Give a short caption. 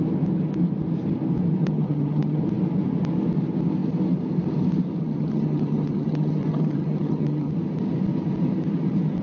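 Airbus A320 cabin noise during the climb after takeoff: engine and airflow noise make a steady low rumble, with a faint steady high tone above it.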